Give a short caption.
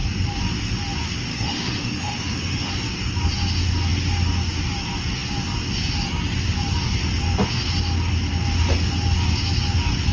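Crickets chirping in a steady, regular rhythm on a stormy night.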